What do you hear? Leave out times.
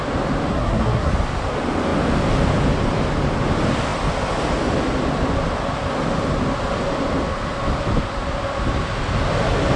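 Rush of open-sea swells and wash along a moving cruise ship's hull, with gusting wind buffeting the microphone.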